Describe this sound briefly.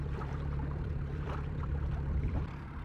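Narrowboat engine running steadily.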